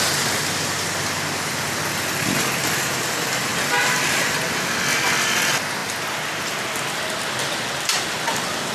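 Street traffic noise with a vehicle horn tooting briefly around the middle, and two sharp metallic clicks near the end as tongs turn meat on a wire grill rack.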